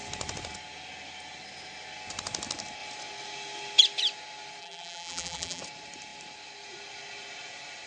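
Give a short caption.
Rose-ringed parakeets give a few brief, sharp squawks and clicks over a faint steady hum.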